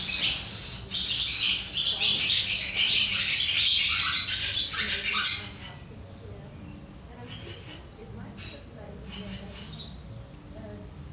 Fahrenwalde, Deutschland - Broellin - Swallows in the cellar
[Hi-MD-recorder Sony MZ-NH900, Beyerdynamic MCE 82]